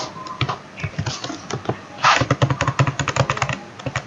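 Typing on a computer keyboard: a run of quick key clicks, sparse at first and coming in a dense burst about halfway through.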